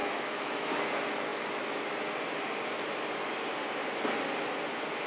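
Steady air-conditioning hiss filling a quiet room.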